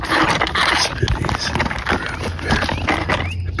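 Fingers picking and scraping matted grass out of a toy RC truck's wheel hub and axle: irregular scratching and rustling with small clicks.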